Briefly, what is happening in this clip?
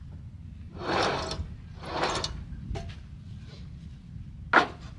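Wooden 2x4 boards being handled on a metal saw stand.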